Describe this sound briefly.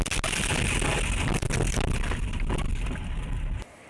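Loud road rumble.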